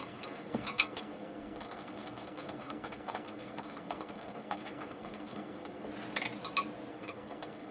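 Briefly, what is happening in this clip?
Husky Torx screwdriver tightening the screws that hold LED panels to a light tent's frame: a run of small clicks and scrapes.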